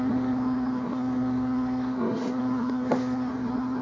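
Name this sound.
diesel locomotive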